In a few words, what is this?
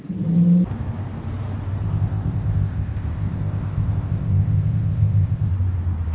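traffic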